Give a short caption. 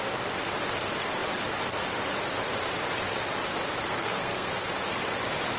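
Steady rain falling: an even hiss of downpour with faint ticks of individual drops.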